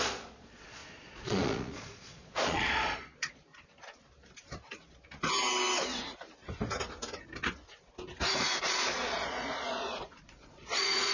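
Cordless drill-driver driving screws in three short runs of under a second each, its motor whining steadily for each, in the second half; a knock and some handling noise come before.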